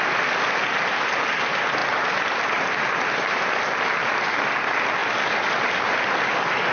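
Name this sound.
applause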